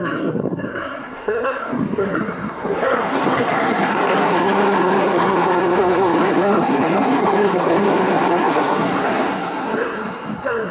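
Japanese level-crossing alarm bell ringing a steady two-tone chime, about one and a half strikes a second. From about two and a half seconds in, a Tobu 10030 series electric train runs past and its loud running noise covers the bell. The train noise fades near the end and the bell is heard again.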